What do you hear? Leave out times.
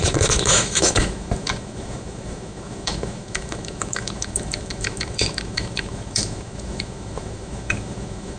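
Close-miked mouth sounds of a person eating ice cream.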